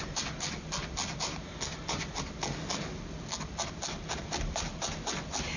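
Felting needle stabbing repeatedly into wool: faint quick taps, about four a second, with a brief lull around the middle.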